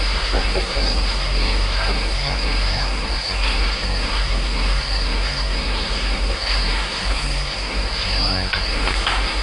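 Crickets chirping steadily in the night, with a few faint clicks and pops scattered through, the sharpest about eight and a half seconds in.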